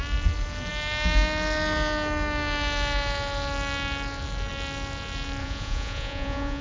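Electric RC flying wing in flight, its Hacker A20-50S brushless motor and APC 7x6 slow-flyer prop giving a buzzing whine with many overtones. The throttle comes up quickly right at the start, then the whine holds steady, sinking slightly in pitch.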